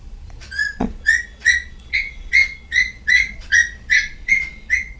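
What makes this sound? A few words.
parakeet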